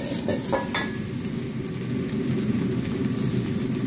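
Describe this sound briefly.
Fried rice sizzling in a wok over a high gas flame, with a metal ladle scraping and clacking rapidly against the wok as the rice is stirred and tossed. A steady rushing noise from the burner runs underneath.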